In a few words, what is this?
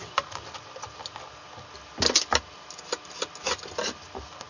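cordless drill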